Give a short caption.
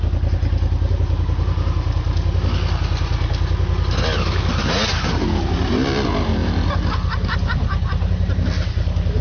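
Quad bike (ATV) engine idling steadily with a low, even rumble.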